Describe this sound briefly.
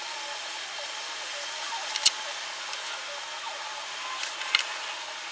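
Steady background hiss.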